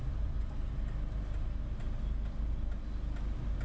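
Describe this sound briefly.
Steady low rumble of a car moving slowly in city traffic, with a short high toot late on.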